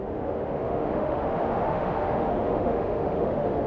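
A steady, low rushing rumble that fades in over about the first second and then holds.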